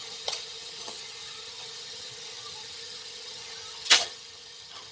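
Cardboard and clear plastic packaging of a GoPro Hero8 being handled and pulled apart: light clicks and taps, then one sharp snap about four seconds in. A steady hum runs underneath.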